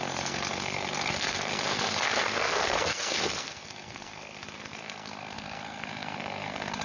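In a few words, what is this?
chainsaw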